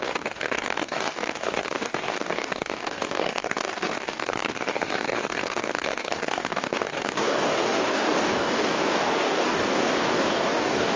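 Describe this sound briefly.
Hail pelting a tent.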